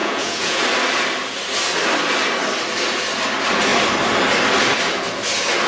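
Ross tray sealer running: a steady mechanical clatter and hiss from the tray-sealing machine, swelling and easing every couple of seconds.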